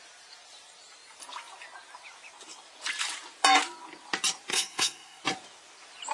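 A kitchen knife and wooden chopping board knocking against an upturned stainless-steel bowl as they are set down on it. A loud knock about halfway through rings briefly like metal, then four sharper taps follow over the next two seconds.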